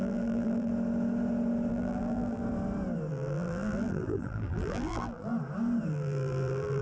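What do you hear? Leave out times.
6S FPV quadcopter's 2406 brushless motors and Gemfan propellers whining in flight.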